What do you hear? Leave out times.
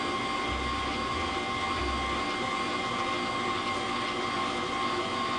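Hamilton Beach Eclectrics stand mixer running steadily at about medium speed, its motor giving a constant whine as the whisk beats egg whites while hot sugar syrup is poured in.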